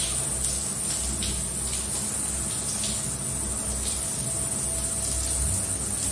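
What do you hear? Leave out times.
Hands rubbing and kneading a wet golden retriever puppy's fur, a run of soft irregular rustling strokes over a steady high-pitched hiss.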